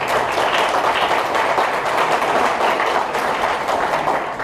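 Audience applauding: many hands clapping together, fading near the end.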